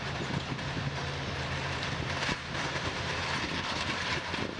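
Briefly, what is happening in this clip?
Demolition excavators tearing up a 2000 class 'Jumbo' diesel railcar's body: continuous crunching, cracking and tearing of the car's structure, over the steady drone of the excavators' diesel engines.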